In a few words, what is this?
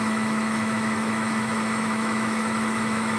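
blender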